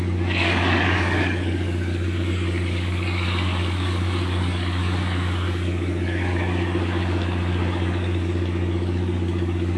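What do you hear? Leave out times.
Tugboat's diesel engine running steadily under tow, a loud, even low drone.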